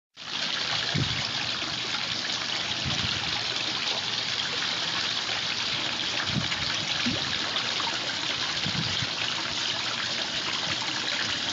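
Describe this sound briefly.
Small garden-pond waterfall splashing steadily over stones into a koi pond, a constant trickling rush.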